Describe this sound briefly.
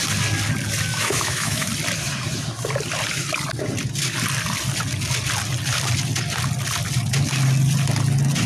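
Wet, crumbly concrete chunks being squeezed and broken apart by hand in a tub of water: continuous splashing, sloshing and trickling with gritty crumbling, over a steady low hum.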